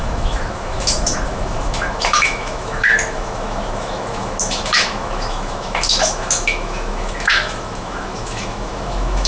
Recording of a manhole on the side of a street. Large amount of snow was melting and dripping, droplets reverberating inside. Distant highway hum and occasional passing car can also be heard. In the end, a car passes by at higher speed, smearing the microphones with snow. Recorded with ZOOM H5.